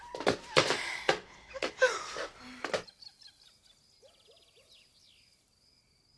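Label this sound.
voices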